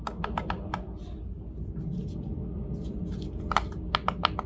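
Plastic push buttons on a kids' alarm clock clicking as they are pressed in quick repeated taps, a run of about half a dozen in the first second and another run near the end, while the volume buttons step the hours and minutes during time setting.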